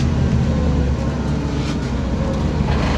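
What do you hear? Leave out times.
Scania DC9-17 five-cylinder diesel of a 2007 Scania CN270UB city bus running steadily as the bus drives, heard from inside the passenger cabin.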